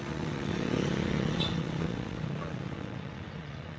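A motor vehicle's engine hum grows to its loudest about a second in and then fades away again, with a faint click in the middle.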